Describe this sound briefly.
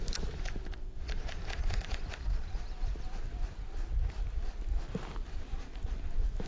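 Wind rumbling on the microphone, with handling noises from a fishing rod and baitcasting reel.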